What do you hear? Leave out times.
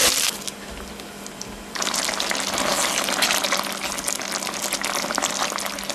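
Cooking sounds: a few light knife taps on a wooden chopping board.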